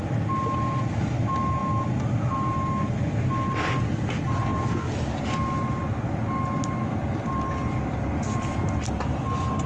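Pickup truck's in-cab reversing warning beeping, one steady half-second beep about every second, over the low running of the engine and the truck rolling.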